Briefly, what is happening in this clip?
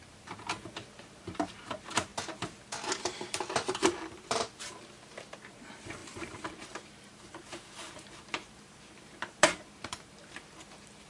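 Irregular clicks and knocks of the plastic case and front panel of an Agilent E3646A bench power supply as it is handled and reassembled by hand.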